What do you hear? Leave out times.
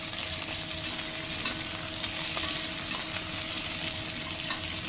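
Chopped onion and bell peppers sizzling steadily as they are sautéed in a pot, stirred with a wooden spatula that scrapes lightly now and then.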